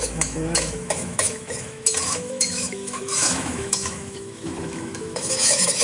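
Metal spoon stirring and scraping a thick paste in a stainless steel pot, with repeated irregular scrapes against the pot over a steady sizzle of frying.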